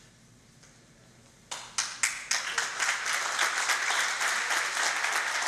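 Audience applause for an honoree called forward. It starts about two seconds in and swells into steady, dense clapping.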